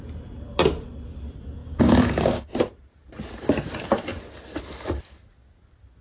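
Cardboard packaging being handled and opened: a single knock about half a second in, then bouts of cardboard and plastic rustling and scraping that stop well before the end.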